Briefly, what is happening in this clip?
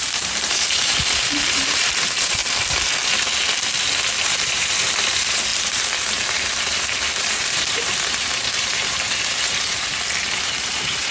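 Oven-baked chicken drumsticks and their drippings sizzling on a hot sheet pan just pulled out of a 450° oven, a steady hiss with fine scattered crackles, while buffalo sauce is brushed on.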